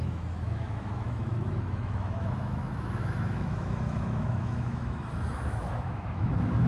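Russian Mechanics RM 800 ATV engine running at a distance, a low uneven drone that grows louder near the end as the quad comes closer.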